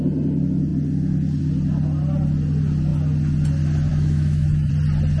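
Large bronze temple bell ringing with a deep, steady hum, sounding on just after being struck with a swinging wooden log.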